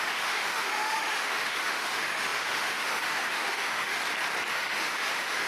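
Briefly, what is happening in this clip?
Audience applauding steadily at the close of a plucked-string ensemble piece.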